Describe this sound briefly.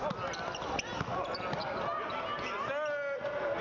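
Live gym sound of a basketball game: players and spectators calling and talking over one another, the ball bouncing on the hardwood, and sneakers briefly squeaking on the court.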